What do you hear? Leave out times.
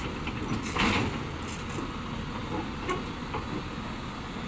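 Hyundai 220L crawler excavator's diesel engine running steadily as it drives its steel tracks up onto a lowbed trailer, with a series of metal clanks and knocks.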